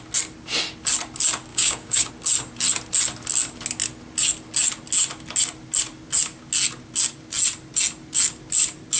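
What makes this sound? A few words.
ratchet wrench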